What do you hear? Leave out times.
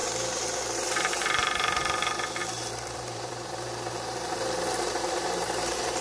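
Benchtop sander with a vertical sanding belt running steadily with a hum, while a pine swim-bait blank is sanded against the belt, giving a few brief rasping spells.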